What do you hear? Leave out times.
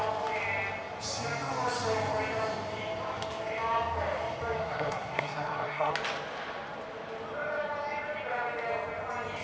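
Voices calling and talking in a large indoor stadium during batting practice, with sharp cracks of a bat hitting balls.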